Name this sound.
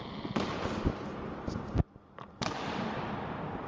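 marching footsteps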